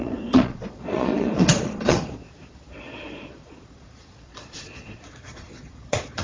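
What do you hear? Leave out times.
Wallets being handled in a drawer: quiet, irregular taps and clicks as leather and metal card wallets are touched, lifted and set back down, with a few short rustles.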